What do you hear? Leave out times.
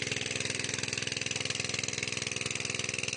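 Engine-driven water pump running steadily at a constant speed, an even mechanical drone.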